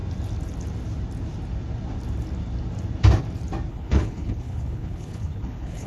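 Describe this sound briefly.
Wooden spatula squishing and scraping as it spreads cooked minced mutton over sauce-coated macaroni in a glass baking dish.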